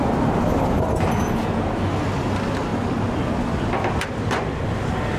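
Steady road traffic noise, with sharp clinks of ceramic plates being set down on a steel trolley: a couple about half a second in and a few more around three and a half seconds in.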